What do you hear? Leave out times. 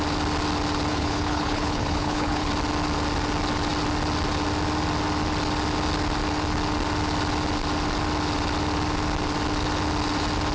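Supercharged Ford engine of a blown flat-bottom boat running hard at a steady speed, its note holding one pitch.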